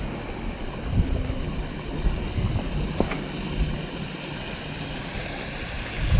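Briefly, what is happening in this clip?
Fountain jet splashing into its round pool: a steady hiss of falling water.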